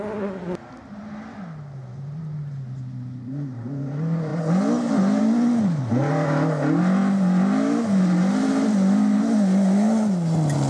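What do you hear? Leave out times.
Rally car engines on a gravel stage, revving hard and dropping back again and again through gear changes as the cars pass. First a Peugeot 205.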